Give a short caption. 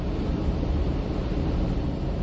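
Interior ride noise of a MAN Lion's City 12C EfficientHybrid city bus under way: the diesel engine's low hum and rolling road noise heard from inside the cabin.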